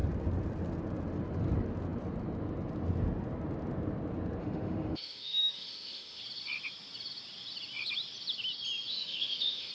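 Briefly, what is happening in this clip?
Steady low road rumble of a car heard from inside the cabin, broken by an edit and a brief dropout.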